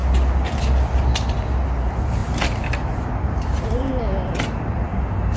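Small wood bonfire burning, crackling with irregular sharp pops over a steady low rumble.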